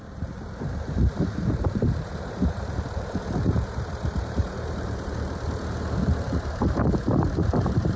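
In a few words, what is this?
tractor engine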